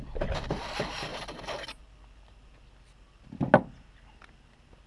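An old bicycle seatpost being pulled up out of a mountain bike's seat tube: a scraping slide lasting about two seconds. A single sharp knock comes about a second and a half later.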